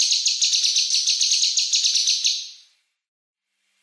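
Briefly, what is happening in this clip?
Female blue-masked leafbird (cucak kinoi) calling.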